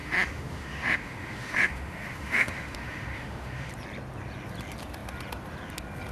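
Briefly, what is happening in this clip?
Duck quacking.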